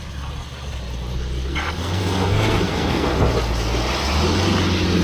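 Off-road vehicle's engine running under load on a slippery mud track, getting louder about two seconds in as it is given more throttle, with rough tyre-and-mud noise. A single short knock comes just before the rise.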